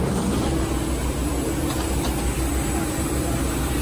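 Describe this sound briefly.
Steady rushing drone with a low hum from a parked airliner and its ground equipment, heard at the aircraft's boarding door, with a few faint knocks.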